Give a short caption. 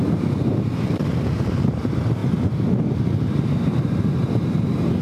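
Motorcycle riding at a steady cruising speed: engine and road noise mixed with wind rushing over the microphone.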